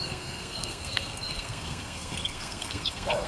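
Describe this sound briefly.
A herd of cattle walking across a grass paddock, their hooves shuffling and thudding softly.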